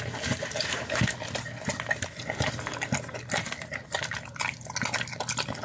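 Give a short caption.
A dog eating wet food from a clear plastic tub, close to the microphone: continuous, irregular chewing, licking and wet smacking.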